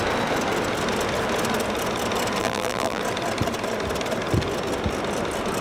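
Live-steam scale model traction engine running as it drives along, a steady hiss of steam with quick, even exhaust beats and a couple of light knocks in the second half.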